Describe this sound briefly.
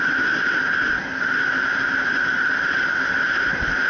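Jet ski engine running steadily under way, a constant drone with a high whine over it and no change in pace.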